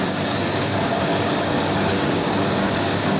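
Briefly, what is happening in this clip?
Steady industrial roar at a steel furnace where molten metal is flowing, with a faint steady hum underneath.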